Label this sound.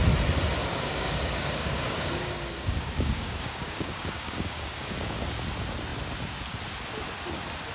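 fountain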